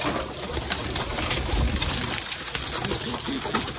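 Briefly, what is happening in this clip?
A crowded flock of domestic pigeons cooing continuously, with wings flapping as the birds jostle over feed, and a few louder flurries of flapping.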